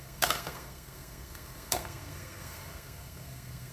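A metal ladle clicking against the side of a metal soup pot, twice about half a second in and once near two seconds, over a steady low hum.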